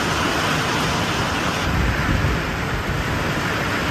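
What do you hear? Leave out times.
Heavy monsoon rain pouring steadily onto a waterlogged street, a dense even hiss of drops on water and ground.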